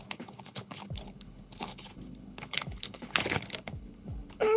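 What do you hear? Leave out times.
Thin plastic photocard sleeves and binder pockets rustling and crinkling as they are handled and cards are slid in, with scattered light clicks and taps.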